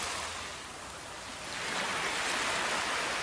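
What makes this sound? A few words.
surf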